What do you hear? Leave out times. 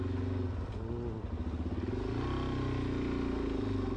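Suzuki DR-Z400SM's single-cylinder four-stroke engine running as the motorcycle is ridden, revving up and down several times.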